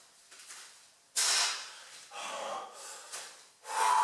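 Heavy breathing of a man working through T-push-ups: three hard, noisy breaths about a second apart, the loudest near the end.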